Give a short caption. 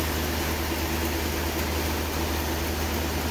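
Large vertical band sawmill running with a steady low hum.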